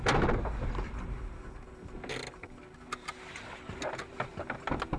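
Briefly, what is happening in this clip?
Vehicle collision.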